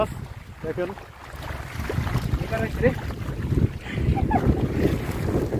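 Shallow water sloshing and splashing as a fine-mesh seine net is dragged through it by wading men, with wind buffeting the microphone and faint voices.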